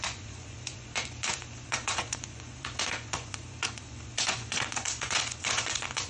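Popcorn kernels popping in hot oil and butter inside a sealed aluminum-foil pouch: irregular sharp pops, scattered at first and coming much faster and closer together about two-thirds of the way through.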